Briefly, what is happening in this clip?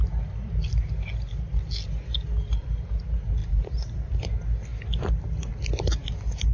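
Macaques chewing ripe fruit right at the microphone: irregular wet smacks and small crunching clicks over a steady low rumble.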